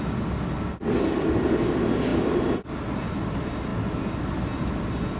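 Steady running noise of a moving Amtrak passenger train heard inside the coach: a continuous rumble from the wheels and rails. It gets louder for a stretch between two brief dropouts, about one and two and a half seconds in.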